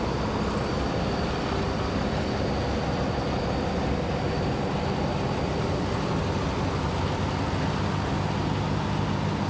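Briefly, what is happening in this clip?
A heavy engine running steadily at idle, its pitch shifting a little now and then.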